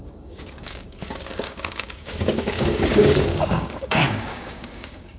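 Lit charcoal poured from a chimney starter into the charcoal basket of an ugly drum smoker. The coals tumble out in a crackling, clattering rush from about two seconds in, with a last burst just after four seconds.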